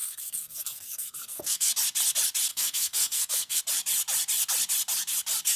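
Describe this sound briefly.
Squeaking of a twisted-wire brass brush worked through a hole in a brass bayonet grip, with pitch rising and falling as it moves.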